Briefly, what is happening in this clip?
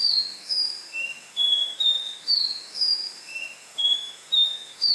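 Caboclinho, a Sporophila seedeater, singing two long phrases of quick, clear, rising whistled notes.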